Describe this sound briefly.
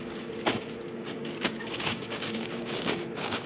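Parcel packaging being handled and opened by hand: a plastic courier mailer and a cardboard box rustling, crinkling and tearing.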